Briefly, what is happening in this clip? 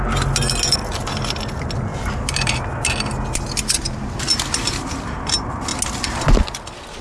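Metal climbing gear clinking and clicking: carabiners and cams on the harness rack jangle while a cam is placed in the crack and the rope is clipped into a quickdraw.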